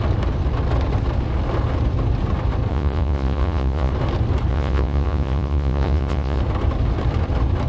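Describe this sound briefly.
Rain hitting a car's windshield and roof, heard from inside the cabin as a steady patter of fine ticks over the low, even rumble of the car driving on a wet road.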